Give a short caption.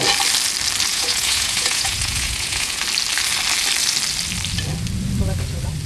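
Garlic and eggplant frying in oil in an oval cast-iron skillet, with clicks and knocks as the pieces are turned with metal tongs.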